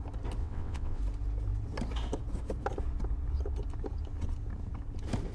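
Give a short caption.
Scattered light clicks and taps of a socket being turned by hand on the brake light switch's mounting bolt, over a steady low hum.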